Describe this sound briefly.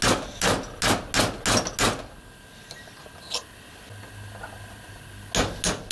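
A mallet tapping on the top of a Stirling 14P rifle bolt held in a vise.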